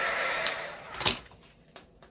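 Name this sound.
heat gun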